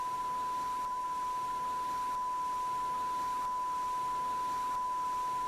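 TV test-pattern tone: one steady, unwavering beep at a single pitch, of the kind broadcast with colour bars during technical difficulties.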